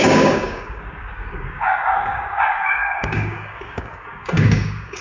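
Brushless electric screwdriver driving screws into a test plate in three short runs, each a brief whir that stops as the screw seats.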